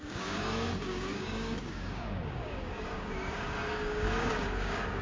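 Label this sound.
drift car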